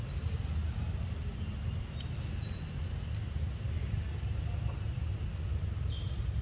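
Outdoor ambience: a steady insect drone with short runs of three or four quick high chirps every few seconds, over a low steady rumble.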